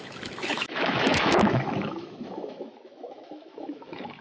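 Water splashing, then about a second in a loud, muffled rush and gurgle of water heard underwater that fades to a low murmur.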